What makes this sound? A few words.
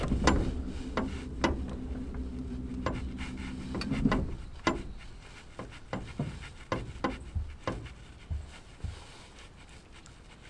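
fishing reel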